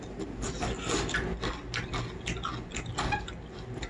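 A person chewing a crisp bite of cucumber from a bowl of cold noodle soup, close to the microphone: irregular crunches, thinning out near the end.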